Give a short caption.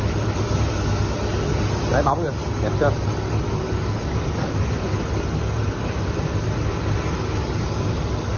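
Gravity-feed compressed-air paint spray gun hissing steadily as it sprays paint, with a steady low hum underneath.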